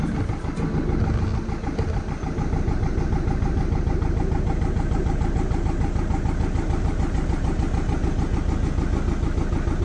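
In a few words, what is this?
boat engine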